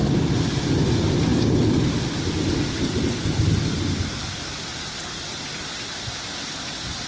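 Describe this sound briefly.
Heavy rain pouring steadily.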